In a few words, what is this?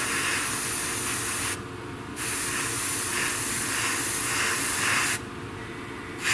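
airbrush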